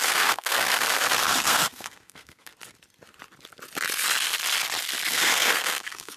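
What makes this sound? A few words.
velcro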